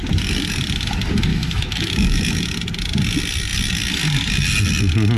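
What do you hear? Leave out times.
A fishing reel being cranked against a big striped bass on a hard-bent rod, over a steady motor hum and wind noise from the boat.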